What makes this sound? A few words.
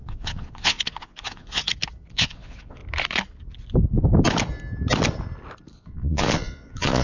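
shotgun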